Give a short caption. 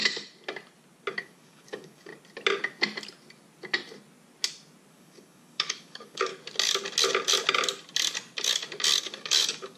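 Hand socket ratchet clicking as a bolt is turned on a jet ski's pump parts. Scattered clicks and knocks of metal parts being handled come first.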